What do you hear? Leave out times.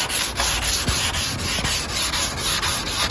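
Hand sanding with 240-grit sandpaper on a small block, in quick back-and-forth strokes over filler on a windsurf board's rounded rail.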